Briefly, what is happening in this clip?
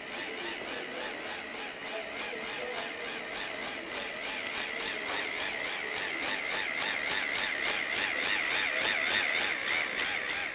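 Motorized K'nex tank crawler running, its electric motor and plastic gears whirring with a fast, wavering rhythmic clatter.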